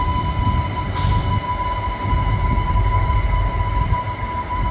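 Adelaide Metro diesel railcar 3136 moving slowly along a platform: a low rumble with a steady high-pitched whine over it. A short burst of hiss comes about a second in.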